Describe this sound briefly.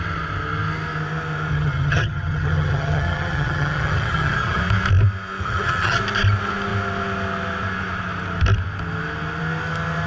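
Snowmobile engine running under way at trail speed.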